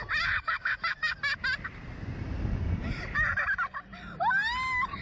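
Two riders on a Slingshot reverse-bungee ride laughing in quick high-pitched bursts, then letting out a couple of rising-and-falling shrieks near the end, with wind rushing over the microphone as the seat capsule swings.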